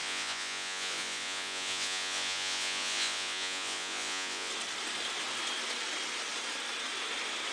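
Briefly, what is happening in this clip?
Electric model train running on the layout's track: a steady whirring, rattling rush from its motor and wheels, with scattered small clicks.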